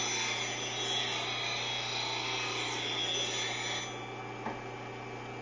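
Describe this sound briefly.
Delta bench grinder running with a steady hum while a spindle gouge is ground in a sharpening jig: steel rasping against the spinning wheel.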